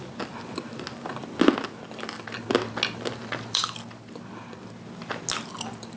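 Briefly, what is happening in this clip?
Close-up biting and crunching of dry lumps of edible clay (calabash chalk), with chewing between the bites. Sharp, crisp cracks come at irregular intervals.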